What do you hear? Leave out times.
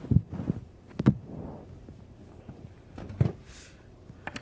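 Bedding rustling and knocks against a worn clip-on microphone as a man turns over under a duvet: a scatter of sharp taps and thumps in two clusters.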